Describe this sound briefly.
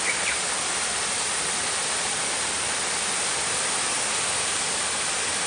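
Small waterfall splashing steadily over rocks into a pool. A Japanese bush warbler (uguisu) sings faintly three short times over it.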